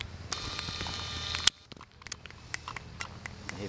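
Camcorder zoom motor whirring steadily for about a second, then stopping suddenly with a click. Faint scattered ticks follow.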